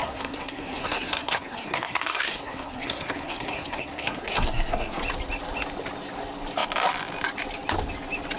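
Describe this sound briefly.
A knife scoring and slicing a peeled bamboo shoot, with woven bamboo baskets and shoots being handled on a bamboo floor, in many short clicks and rustles. Birds call in the background.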